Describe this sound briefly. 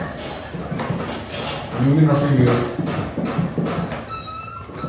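Three-and-a-half-week-old puppies whimpering and yelping in short high cries, several times.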